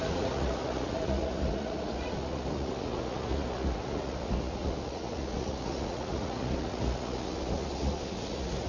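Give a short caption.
A JR E233-2000 series electric commuter train pulls into the platform.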